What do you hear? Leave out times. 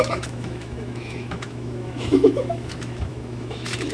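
Vizsla puppies' paws and claws clicking and scratching as they scramble about a wooden whelping box.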